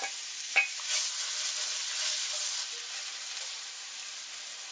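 Sliced red onion sizzling in hot oil in a nonstick pan while being stirred with a wooden spatula, with a couple of light clicks in the first second. The sizzle swells for a while from about a second in, then settles.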